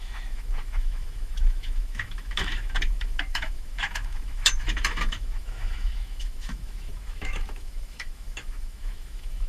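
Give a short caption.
Fishing reel being cranked to bring a hooked kingfish up to the boat, its gears and clicks ticking in irregular runs.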